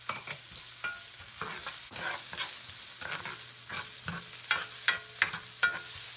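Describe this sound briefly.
Chopped onion and garlic frying in oil in a nonstick pan.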